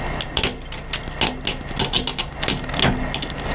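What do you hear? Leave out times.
Needle-nose pliers clicking and scraping in a microwave oven's lamp socket, picking at the stuck base and broken glass of a shattered bulb.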